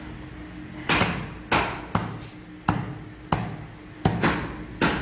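A heavy steel cleaver chopping raw meat on a wooden chopping block: about eight sharp chops at an uneven pace, over a faint steady hum.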